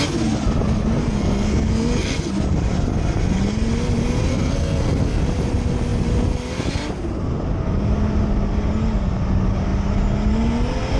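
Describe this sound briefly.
Drift car engine revving hard, its pitch climbing and dropping again and again as it slides through the course.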